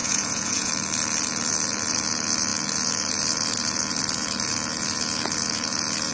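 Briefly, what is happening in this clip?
Fractional CO2 laser machine running during a skin treatment: a steady hiss over a low hum.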